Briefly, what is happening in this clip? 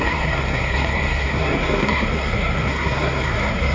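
Helicopter in flight heard from inside the cabin: the engine and rotor run as a steady drone, several fixed tones over a constant rushing hiss.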